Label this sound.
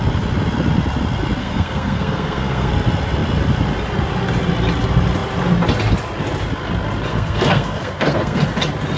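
tractor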